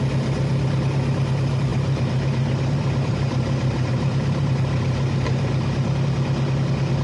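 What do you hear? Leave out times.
Kubota RX-203S compact excavator's diesel engine running at a steady, even speed while the boom and arm are worked.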